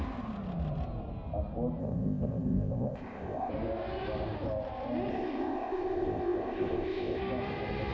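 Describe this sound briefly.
Drift cars running hard past the fence one after another, engine notes sweeping up and down repeatedly as they rev through the slide, with tyres screeching. Loud and continuous, with several passes.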